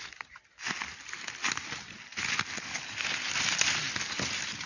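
Dry fallen leaves rustling and crackling as someone moves through the leaf litter, in uneven bursts starting about half a second in and growing louder.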